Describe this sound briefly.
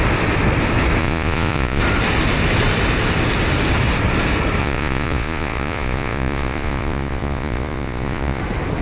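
Wind rushing over the microphone of a bicycle-mounted camera while riding, a steady noisy rumble.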